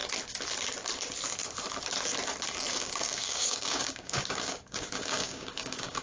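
Snack bag crinkling and rustling as it is handled, opened and reached into: a dense, crackly rustle that keeps going with only brief lulls.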